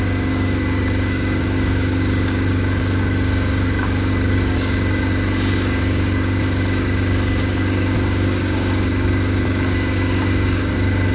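A machine running steadily with a strong low hum, cutting off abruptly near the end, followed by two short, loud bursts of rushing noise.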